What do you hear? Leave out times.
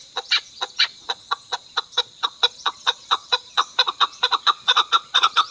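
Male chukar partridge giving its rally call.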